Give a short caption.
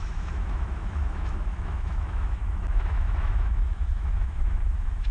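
Wind buffeting the microphone in a steady deep rumble, over choppy lake water splashing around a kayak.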